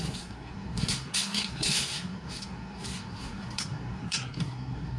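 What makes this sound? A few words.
utensil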